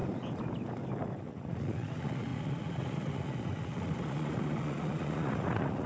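Motorbike engine running at steady riding speed, with wind buffeting the microphone.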